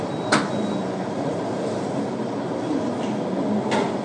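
Steady background rumble and murmur, broken by a sharp click about half a second in and two more close together near the end.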